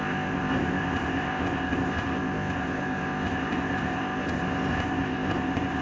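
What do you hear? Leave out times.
Airbus A320 cabin noise from a seat beside the wing during the climb after takeoff: the jet engines' steady loud drone with a low hum and several constant whining tones above it.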